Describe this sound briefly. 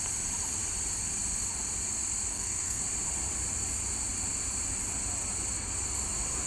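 A steady, high-pitched chorus of insects, over a low rumble.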